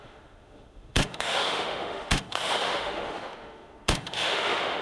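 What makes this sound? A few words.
rifle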